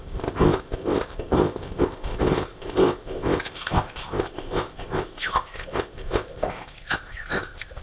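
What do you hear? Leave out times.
Close-miked crunching as a person bites and chews a block of purple-coloured frozen sweet ice: a dense, steady run of crisp crunches without pause.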